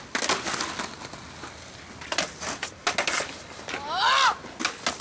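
Skateboard on concrete: wheels rolling and a string of sharp clacks and pops from the board's tail and trucks hitting the ground and ledge. A short voice-like cry that rises and falls about three and a half seconds in.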